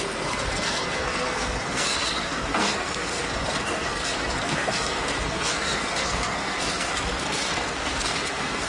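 Machinery clattering and hissing steadily, with a faint steady high whine and one sharper clank about two and a half seconds in.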